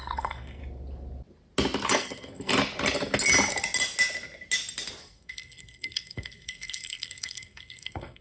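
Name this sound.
water dispenser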